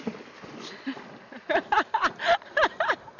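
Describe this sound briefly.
A Rottweiler bounding through shallow lake water, splashing.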